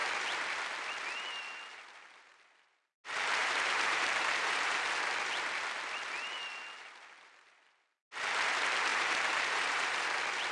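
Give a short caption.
Crowd applause.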